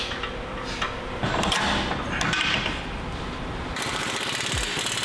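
Impact wrench rattling in short bursts on a suspension bolt, with a longer run about four seconds in that cuts off sharply about a second later.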